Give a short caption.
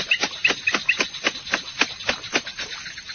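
Night insects and crickets chirring steadily in a high, continuous drone, with pulsed chirping underneath.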